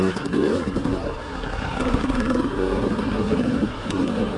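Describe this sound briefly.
KTM EXC 300 TPI single-cylinder two-stroke enduro engine under way, revs rising and falling with the throttle.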